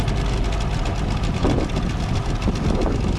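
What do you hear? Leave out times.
Boat motor running at trolling speed, with heavy wind buffeting the microphone.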